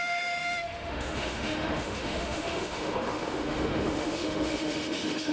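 TEP70 diesel passenger locomotive's horn sounding one steady blast that cuts off about half a second in, then the locomotive and its passenger coaches passing close by at speed, the diesel engine running under a loud rumble and clatter of wheels on the rails.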